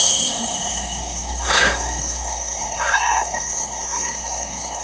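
Veldt soundscape with a steady insect drone. About two seconds in comes a short, sharp cry, the loudest sound, and about a second later a brief wavering animal call. The listeners hear it as a scream and take it for a hyena.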